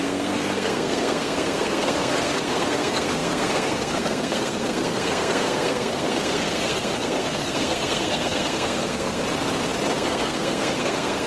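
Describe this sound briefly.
Dirt bike engine running steadily while riding, its note coming and going under heavy wind noise on the helmet-mounted microphone.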